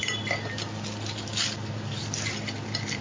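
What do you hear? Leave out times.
A knife and kitchen scissors cutting through the crisp crust of fried chicken on a china plate.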